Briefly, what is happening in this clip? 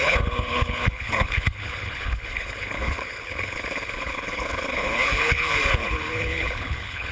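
Kawasaki KX125 two-stroke single-cylinder engine being ridden hard, revving up and down as the throttle opens and closes, its pitch climbing and dropping over and over. Wind rumble on the bike-mounted camera's microphone runs underneath.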